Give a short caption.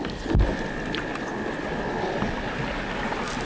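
Sounds of a man moving in a canoe on the water: a steady wash of water noise.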